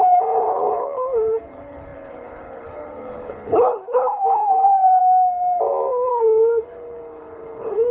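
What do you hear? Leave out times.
Dog howling along with a wailing warning siren.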